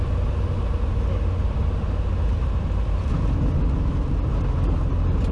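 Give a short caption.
Cessna 182T's six-cylinder Lycoming engine and propeller running throttled back for landing, a steady drone with a rush of air over the cowling, as the plane floats over the runway just before touchdown.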